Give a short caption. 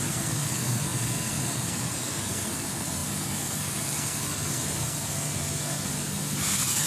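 Rubber profile extrusion and vulcanization line running, a steady machine hum under a constant hiss.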